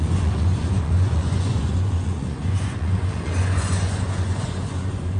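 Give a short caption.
Double-stack intermodal container well cars rolling past close by: a steady, loud rumble and clatter of steel wheels on the rails, with a few brief high-pitched squeals from the wheels.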